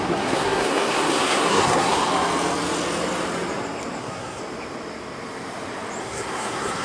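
Passing road traffic: the tyre and engine noise of a vehicle fades away over the first half, then the next vehicle approaches. A few short high chirps come near the end.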